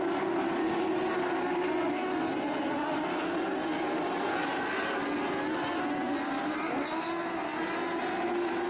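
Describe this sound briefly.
Several dwarf race cars' engines running together on the dirt oval, a loud steady drone whose pitches waver up and down as the cars lap.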